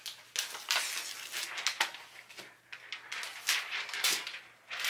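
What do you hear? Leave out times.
A plastic smoother rubbing and scraping across a peel-and-stick adhesive sheet as it is pressed onto the back of a jigsaw puzzle, with hands pressing and the sheet crinkling.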